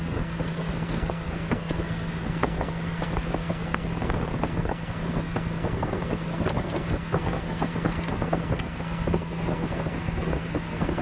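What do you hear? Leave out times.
Motorboat engine running at a steady speed while towing a water-skier, a constant low drone, with wind buffeting the microphone and the rush of the wake.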